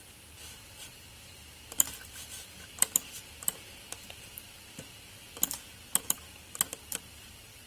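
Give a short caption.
Computer keyboard keys and mouse buttons clicking in sparse, irregular clusters over a steady low hum.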